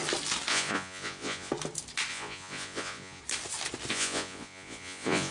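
Plastic shrink wrap crinkling and crackling as it is pulled off a cardboard box set, with scattered sharp taps of the box being handled.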